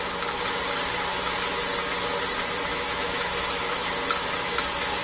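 Wood lathe running at a steady hum, spinning a bowl while lacquer is brushed onto it, with a few faint ticks.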